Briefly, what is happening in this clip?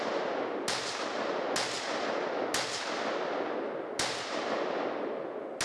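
Semi-automatic rifle fire from several shooters, each shot trailing a long echo. It opens with a single shot.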